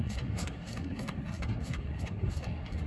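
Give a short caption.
Hand socket ratchet clicking in quick runs as it turns a bolt at the intake manifold of a 3.6 L V6 engine.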